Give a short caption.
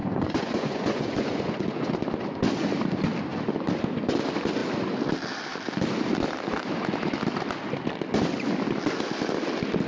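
Big fireworks display with many aerial shells bursting at once: dense, continuous crackling and bangs with no break.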